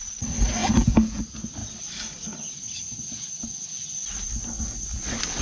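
Rustling and knocking of a handheld camera being moved against sleeping bags, bedding and tent fabric, loudest about half a second to a second in, over a steady high tone in the background.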